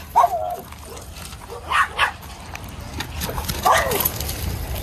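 Small dogs barking in short, sharp barks: one about half a second in, two in quick succession around two seconds, and a louder one just before four seconds.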